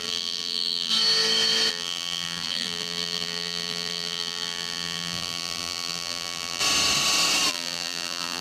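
CNC milling machine spindle driving an end mill through a finish pass under flood coolant: a steady high whine of several tones over the hiss of cutting and coolant spray. Near the end the whine slides down in pitch and the sound drops off.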